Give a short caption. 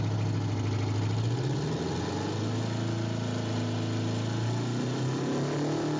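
Detroit Diesel 8V71 two-stroke V8 diesel idling.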